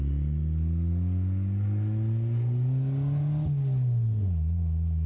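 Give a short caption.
Turbocharged Honda Accord engine pulling under acceleration.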